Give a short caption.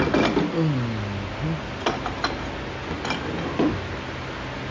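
Metal-on-metal knocks and clinks as the oil pump assembly of a ZF 8HP eight-speed automatic transmission is worked loose and pulled from the transmission case by hand.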